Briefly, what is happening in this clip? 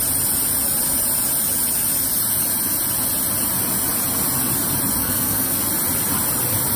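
Steady spraying hiss of an engine oil-line flush being forced in through the oil filler opening of a Saab 9-5's V6 turbo engine, with no change in pace or level.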